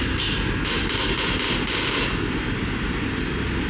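A quick run of short creaks and rustles from the padded massage bed and clothing under a therapist's bare feet as she treads on a client's back, bunched between about a third of a second and two seconds in.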